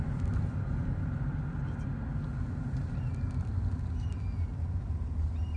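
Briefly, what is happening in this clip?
Wind buffeting the microphone as a steady low rumble, with faint short chirps now and then.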